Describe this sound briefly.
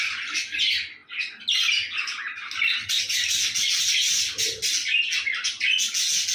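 Budgerigars chattering and chirping: long runs of rapid warbling broken by short pauses.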